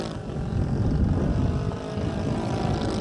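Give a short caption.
Radio-controlled 3D aerobatic model plane flying overhead, its motor and propeller whine sweeping up and down in pitch as the throttle changes and it passes, over a low rumble.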